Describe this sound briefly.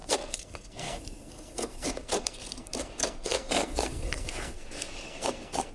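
Utility knife blade cutting along the edge of a green, part-cured chopped strand mat fibreglass laminate: a continuous run of rapid, irregular ticks and scrapes as the blade slices through the resin-stiffened glass fibres.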